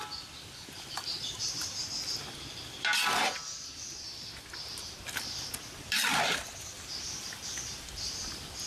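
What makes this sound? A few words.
spatula on wok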